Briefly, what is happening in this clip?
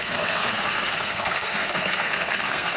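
Water gushing steadily from a pipe outlet and splashing onto the ground and over goat intestines being rinsed by hand.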